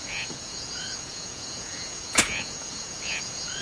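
Rural outdoor ambience bed of an audio drama: steady high cricket chirring with short chirps scattered through it, and one sharp click a little over two seconds in.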